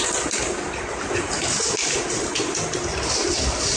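Soft clicks and rustles of clear plastic tubing and small plastic fittings being handled and pushed together, with a few sharper ticks scattered through.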